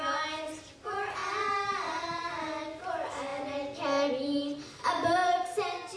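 A group of children singing together, holding long notes that rise and fall in phrases of about two seconds, with short breaks between them.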